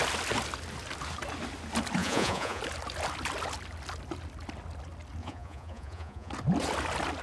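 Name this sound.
pouring sand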